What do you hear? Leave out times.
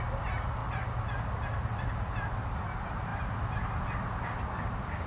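Wild turkey toms gobbling, with repeated rapid rattling runs of notes.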